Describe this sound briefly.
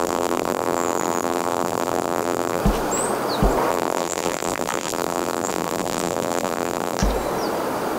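Japanese tit giving short, very high, thin call notes, scattered through, over a steady low background hiss.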